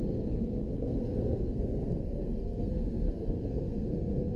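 Alpengeist, a steel inverted roller coaster, in full run: a steady rushing noise of wind over the microphone and the train rumbling along the track.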